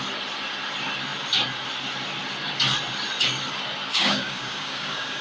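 Hydraulic interlocking-brick press running with a steady mechanical hum, with four sharp metal clanks as its mould and levers are worked, the loudest about three and a half seconds in with a short ring.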